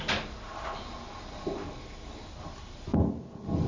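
Handling noise from a handheld microphone held close to the mouth: a soft click under a second in, a sudden knock about three seconds in, and a low rumble near the end.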